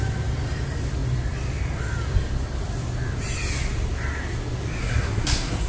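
Crows cawing, a few short caws spaced out over a steady low rumble, with one sharp click partway through.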